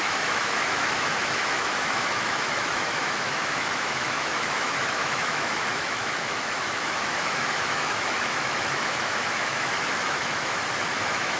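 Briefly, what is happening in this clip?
Heavy tropical downpour: an even, loud hiss of rain pouring down without letup.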